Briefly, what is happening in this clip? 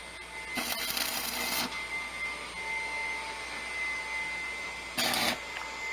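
Arc welding on steel rebar.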